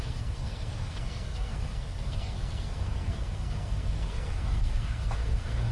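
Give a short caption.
Wind buffeting the microphone, a steady low rumble, with faint short chirps and clicks scattered over it.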